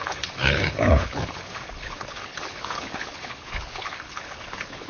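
Pigs grunting and snuffling as they feed, with one louder grunt about a second in.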